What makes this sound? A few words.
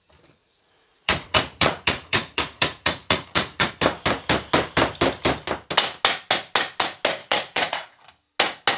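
hammer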